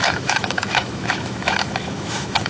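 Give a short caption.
Irregular small plastic clicks and taps of handling as the microphone is twisted off an Anabat bat detector's camouflage case.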